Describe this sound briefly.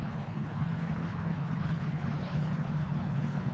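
Racing kart engines running with a steady, even drone.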